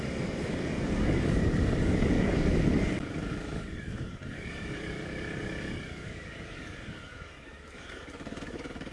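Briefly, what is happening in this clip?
Honda CRF250 Rally's single-cylinder four-stroke engine running under way on a dirt track.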